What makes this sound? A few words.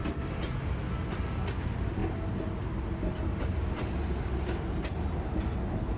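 train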